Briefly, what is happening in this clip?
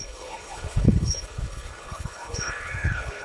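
Red deer stag roaring in the rut (berrea).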